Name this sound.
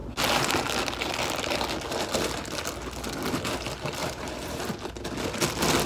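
plastic packaging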